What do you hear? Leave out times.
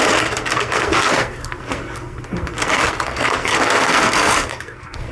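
Paper being crinkled and torn in three bursts as a wrapped present is opened.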